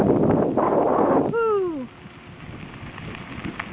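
Wind buffeting the microphone of a camera carried on a moving bicycle: a rushing rumble, strongest in the first second and a half, then softer and steadier. Just after the rush eases, a short voice-like sound glides down in pitch once.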